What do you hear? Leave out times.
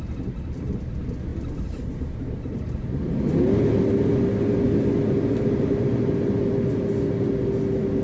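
A moving motor vehicle, heard from on board: a steady engine and road rumble.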